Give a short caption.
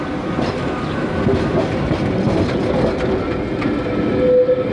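Two-axle Gotha tram passing close by, its wheels clicking sharply over rail joints several times.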